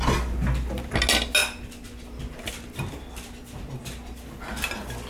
el bruncho
brunch at the ranch oakland california urban garden local food organic goodness friends love happy times !!!
California, United States of America